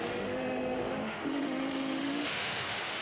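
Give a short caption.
Enduro motorcycle engine being ridden on a rough dirt trail, its revs rising and falling again and again with throttle changes, over a steady rush of trail and wind noise.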